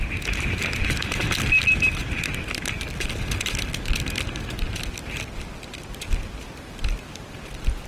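Snow-covered dry grass and brush rustling and crackling close to the microphone as the camera moves through it, with scattered clicks and small knocks; it quietens in the second half, leaving a few isolated thumps.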